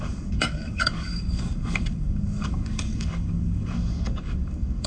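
A metal fork clinking and scraping against a ceramic plate while eating, a few sharp clinks with the loudest about half a second in, over a low steady rumble.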